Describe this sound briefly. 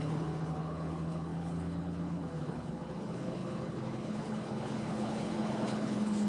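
Inside a 2006 Orion VII diesel city bus, its Cummins ISL diesel engine and Allison automatic transmission running under way.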